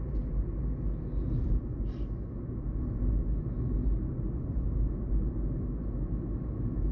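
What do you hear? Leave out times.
Steady low road and engine rumble heard from inside a moving car's cabin.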